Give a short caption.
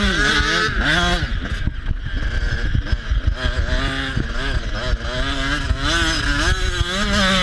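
Dirt bike engine revving, its pitch rising and falling again and again as the bike accelerates along the track.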